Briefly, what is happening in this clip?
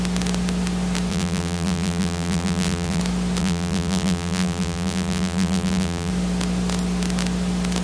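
Steady hiss and electrical hum with a constant low drone and nothing else on the track: the empty soundtrack of a silent home-movie film transfer.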